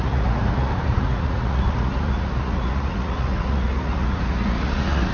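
Wind buffeting the microphone as a steady, flickering low rumble, over a faint background of street and traffic noise.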